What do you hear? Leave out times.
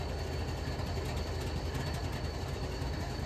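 Diesel-electric locomotive idling: a steady, deep, even rumble from its prime mover.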